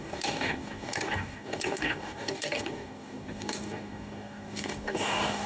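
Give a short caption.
Hands working steel brake lines and their mounting bracket in an engine bay, bending the bracket upward.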